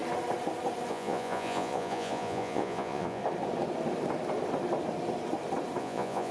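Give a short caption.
South Western Railway suburban electric multiple unit passing close by: a whine of several tones that slowly falls in pitch, over wheel rumble and clatter from rail joints and points.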